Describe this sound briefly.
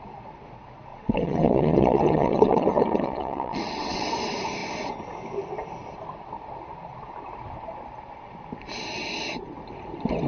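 Scuba diver breathing through a regulator underwater: a hissing inhale through the demand valve.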